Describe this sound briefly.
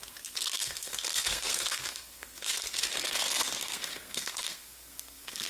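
Foil wrapper of a 2020 Topps Museum Collection card pack crinkling and tearing as it is ripped open by hand, in two longer spells of crackling with a short one and a few single crackles after.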